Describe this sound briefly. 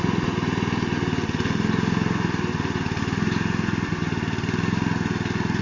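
Small engine of a walk-behind motorised orchard transport cart running steadily.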